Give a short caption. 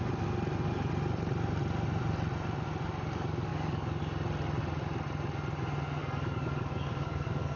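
Engine of the vehicle carrying the camera, running steadily under road and traffic noise.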